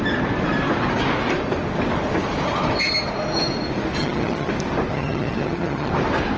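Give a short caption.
Freight cars rolling slowly past, their steel wheels clicking over rail joints and squealing briefly now and then.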